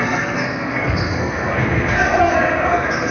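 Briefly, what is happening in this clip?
A basketball being dribbled on a hardwood gym floor, heard over the steady chatter of a crowd in the gym.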